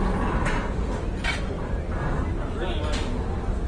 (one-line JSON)
{"title": "Monterosso Al Mare SP - through the crowd", "date": "2014-09-07 13:07:00", "description": "(binaural) making my way through the crowd packed on the tight streets of Monterosso. Passing by the many restaurants and cafes.", "latitude": "44.15", "longitude": "9.65", "altitude": "25", "timezone": "Europe/Rome"}